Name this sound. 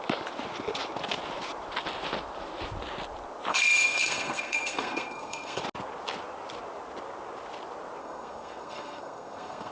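disc golf basket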